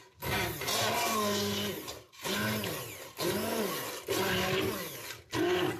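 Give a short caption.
Hand-held immersion (stick) blender running in bursts through boiled potato and carrot chunks in a stainless steel pot, its motor pitch dipping and recovering again and again.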